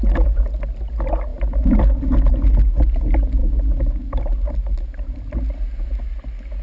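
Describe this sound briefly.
Muffled underwater water noise as a speargun with a mounted camera is carried up toward the surface: a steady low rumble with frequent light knocks and clicks.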